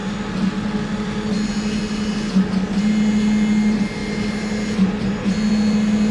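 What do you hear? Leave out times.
A 3D printer running.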